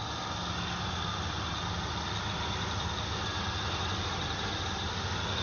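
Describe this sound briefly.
Diesel tractor engines running steadily under heavy load while pulling a trolley piled with sugarcane.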